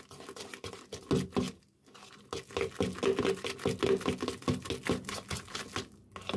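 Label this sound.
slime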